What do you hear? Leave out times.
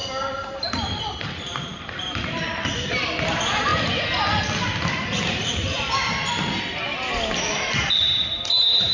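Basketball bouncing on a gym's hardwood court during a youth game, under spectators' talk echoing in the large hall.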